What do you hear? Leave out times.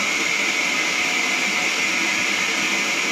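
Large horizontal band sawmill sawing lengthwise through a squared log on its carriage: a loud, steady, unbroken high noise of the blade running in the wood.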